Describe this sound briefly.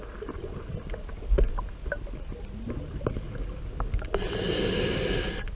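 Underwater sound between a scuba diver's exhalations.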